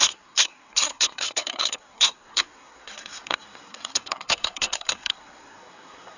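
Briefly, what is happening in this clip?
Vintage Bar-Let three-bank portable typewriter being typed on: irregular runs of sharp clacks as the typebars strike the paper on the platen, with short pauses between runs.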